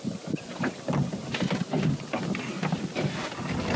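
Irregular light knocks and taps aboard a drifting speedboat whose engine is off because it has run out of fuel.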